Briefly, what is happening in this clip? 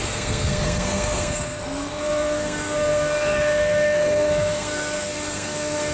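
CNC router's ATC spindle winding down with a falling whine.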